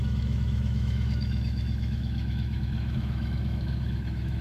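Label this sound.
car engine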